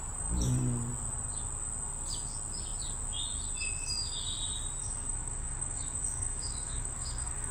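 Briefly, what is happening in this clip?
Small birds chirping in short, scattered notes over a steady high-pitched insect drone.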